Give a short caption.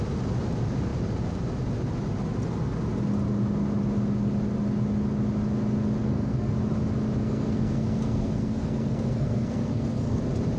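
Volkswagen Golf 7 GTD's 2.0-litre turbodiesel four-cylinder heard from inside the cabin, pulling hard under acceleration with its note climbing.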